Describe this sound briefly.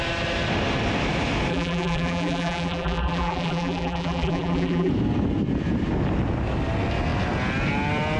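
Two-stroke moped engine being ridden hard on a track, revving up and down.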